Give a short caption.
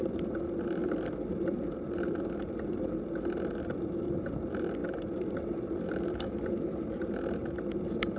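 Bicycle climbing slowly, recorded from the bike: steady wind and road noise on the microphone.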